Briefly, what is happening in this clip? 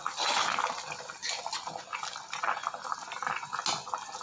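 Fish soup simmering in a wok: a steady bubbling made of many small pops and ticks, with a few louder clicks and splashes.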